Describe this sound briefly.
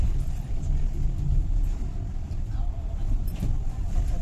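London double-decker bus running along the road, a steady low rumble of engine and road noise heard from inside on the upper deck, with faint passenger voices in the background.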